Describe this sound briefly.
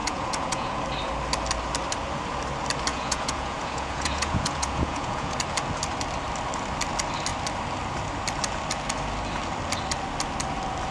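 HO scale model freight train rolling past: the metal wheels click rapidly and unevenly over the rail joints over a steady whirring hum of the rolling train, which slowly fades as the train moves on.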